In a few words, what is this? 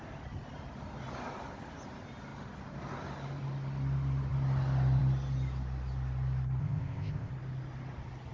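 vehicle engine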